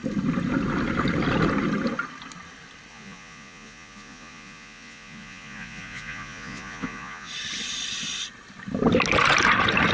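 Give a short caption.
Scuba diver's exhaled bubbles bursting from a regulator underwater.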